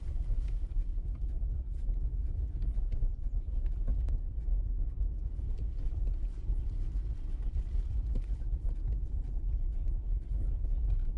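Vehicle driving slowly along a rough dirt forest road: a steady low rumble of engine and tyres, with small scattered clicks and rattles over it.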